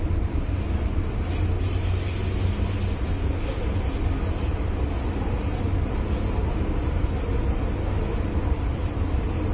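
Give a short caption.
Inside an MTR M-Train car running in the tunnel.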